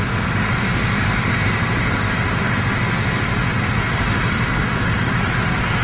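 Steady background rumble and hiss with a faint high tone, unchanging and with no distinct events.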